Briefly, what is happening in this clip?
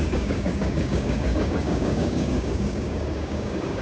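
Freight train of enclosed autorack cars rolling past at trackside: a steady rumble of steel wheels on rail with clickety-clack clatter.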